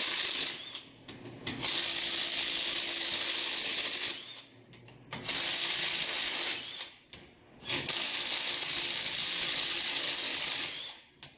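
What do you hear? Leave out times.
Cordless power tool spinning out the already-loosened ring gear bolts on a Toyota Land Cruiser differential carrier.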